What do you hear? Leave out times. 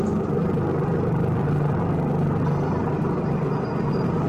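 Coastguard rescue helicopter hovering, a loud steady rotor and engine drone.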